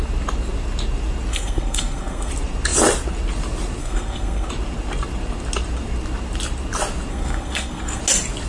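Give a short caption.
Close-up eating sounds: chewing mouthfuls of spaghetti, over a low steady hum. Scattered short clicks run through it, likely the metal fork against the plate.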